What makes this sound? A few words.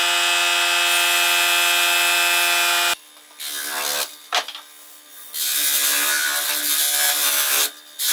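rotary tool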